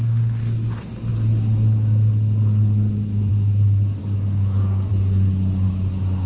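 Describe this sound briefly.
A steady low engine hum.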